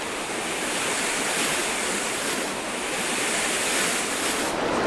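Fine dry sand pouring through cupped hands onto sand: a steady soft, high hiss that stops shortly before the end.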